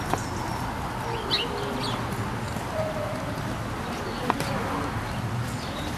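A horse moving on a sand arena, its hoofbeats soft and faint, with a few short bird chirps and occasional light knocks over a steady outdoor background.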